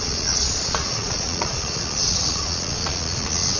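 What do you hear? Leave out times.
Chorus of insects such as crickets: a steady, high-pitched shrill drone.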